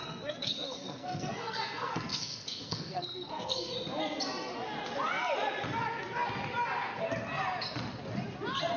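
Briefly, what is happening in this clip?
A basketball bouncing on a hardwood gym court during play, mixed with voices calling out across the court, all echoing in a large hall.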